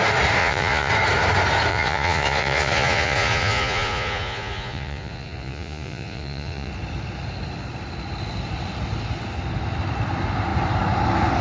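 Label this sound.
train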